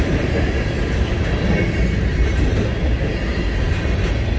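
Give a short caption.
Freight train rolling past, a loud steady clatter of its cars' wheels on the rails.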